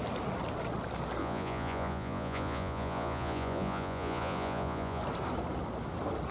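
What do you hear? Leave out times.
Low steady drone of ships' engines offshore, over a faint wash of water with small scattered ticks.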